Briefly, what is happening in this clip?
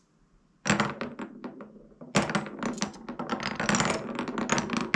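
Glass and steel marbles rolling and dropping through the channels and tunnels of solid beech Cuboro marble-run blocks: a steady rolling rumble full of small clicks.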